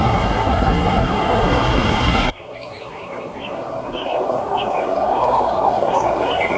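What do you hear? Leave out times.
Steady road and wind noise of a car driving.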